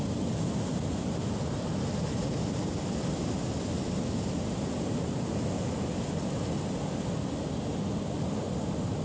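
Pacific storm surf breaking on rocks and shore: a steady low rumble of waves, with wind noise on the microphone.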